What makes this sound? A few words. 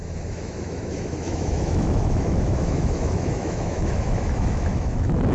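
wind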